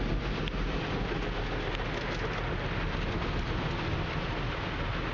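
Brushes of a Ryko SoftGloss XS 2.0 automatic car wash scrubbing the car while water sprays over it, heard from inside the cabin as a steady, dense rush of noise with a few faint ticks.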